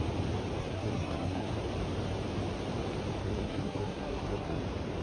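Steady rush of fast-flowing water from a mountain stream or waterfall, an even hiss with no change.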